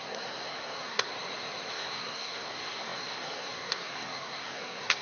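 Wood campfire crackling, with four sharp pops, the last near the end the loudest, over the steady rush of a river and a steady high insect trill.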